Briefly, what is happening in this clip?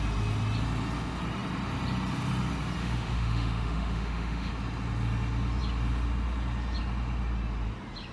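Diesel engine of a New Flyer D40LF transit bus, a Cummins ISC, pulling away after standing at a light.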